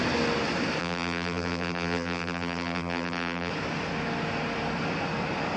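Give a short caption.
Caterpillar 340F demolition excavator running steadily under load, its hydraulics working a grab against a brick wall, with a held engine and pump drone. Masonry and rubble clatter and crumble.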